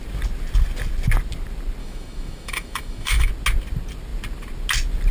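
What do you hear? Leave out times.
Irregular sharp clicks and knocks of a rifle and shooting gear being handled, about seven in all.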